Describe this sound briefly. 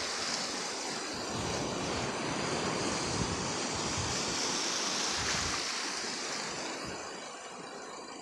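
Ocean surf breaking and washing up the shallows in a loud, steady rush that swells and eases as each wave comes in, with a few short lulls between waves.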